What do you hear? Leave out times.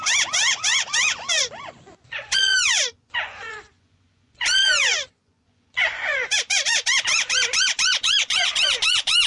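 Crakes calling in fast runs of repeated squeaky, arched notes, each run stopping abruptly with short silent gaps between runs: a looped lure-call recording used to draw paddy-field crakes in.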